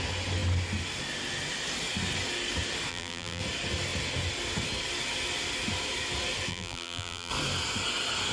Sound effects > Objects / House appliances
FOODCook-Samsung Galaxy Smartphone Electric Mixer, Mixing Something Liquidy, Mushy on a Pot Nicholas Judy TDC
A mixer mixing something liquidy or mushy (i.e. Mashed Potatoes).
liquidy, mashed-potatoes, mix, mixer, mushy, Phone-recording